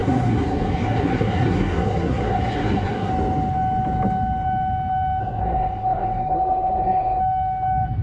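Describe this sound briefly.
Ex-JR 205 series electric commuter trains running over a level crossing: dense wheel and running noise.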